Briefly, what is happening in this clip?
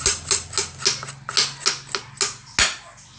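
Kitchen knife peeling the skin off a fresh turmeric root on a plastic cutting board.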